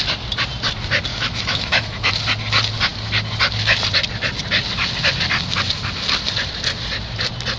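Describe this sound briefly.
A dog nosing a brick across bare dirt: a rapid run of small scrapes and knocks, with the dog's own breathing and dog noises.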